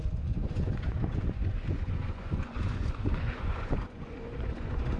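Wind rumbling on the microphone over the rattle and crunch of a mountain bike rolling along a dirt singletrack, with many small irregular clicks and knocks from the bike and trail.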